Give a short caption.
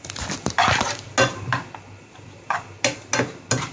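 A spatula scraping and knocking against a non-stick frying pan as chopped onions and tomatoes are stirred in hot oil.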